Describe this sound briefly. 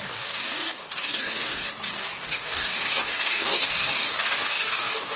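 Small electric motors and gears of toy radio-controlled trucks whining as they drive, the pitch rising and falling as they speed up and slow down.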